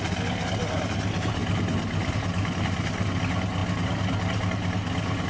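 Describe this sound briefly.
The 440 Magnum big-block V8 of a 1968 Dodge Dart GSS idling steadily and smoothly, heard at the exhaust tips.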